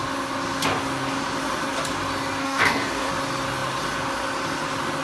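Hercules Ajax Mazak 18 x 60 gap-bed lathe running, a steady mechanical hum and whine from its drive and headstock gearing. Three sharp clicks come as its levers are worked, the loudest about three seconds in.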